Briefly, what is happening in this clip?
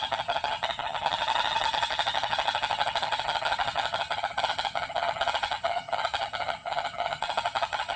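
White-breasted waterhen calls: a fast, unbroken run of harsh repeated notes.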